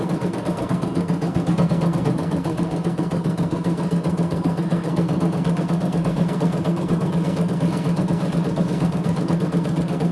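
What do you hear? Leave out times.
CNY E900 computerized embroidery machine stitching a design, its needle going at a steady fast rate under an even running hum. It is a test stitch-out that is running without any trouble.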